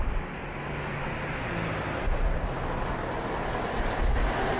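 Outdoor traffic noise: a steady hiss of road vehicles, with irregular low thumps of wind buffeting the microphone.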